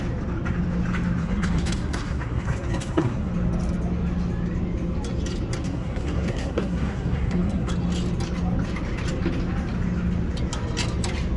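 Loose coins clinking in a hand and dropping one after another into a vending machine's coin slot, many small metallic clicks, over a steady low hum.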